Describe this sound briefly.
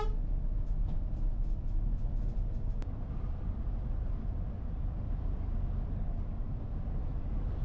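Steady low drone of road and engine noise inside the front of a Scania K410 double-decker bus cruising on a highway.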